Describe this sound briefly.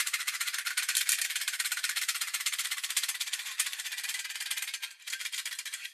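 Aluminium body panel being rolled back and forth through an English wheel, giving a dense, fast crackling rattle as the sheet passes between the wheels.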